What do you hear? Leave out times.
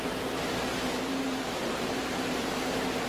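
Walking excavator's diesel engine running steadily with a humming tone, over a constant rushing hiss of water.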